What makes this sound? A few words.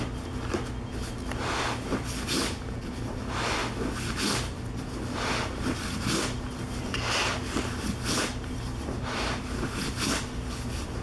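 fabric rustling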